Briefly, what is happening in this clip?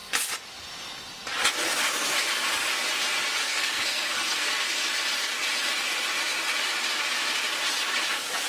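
Sandblaster nozzle blasting abrasive grit against a steel moped frame: a loud, steady hiss of air and sand.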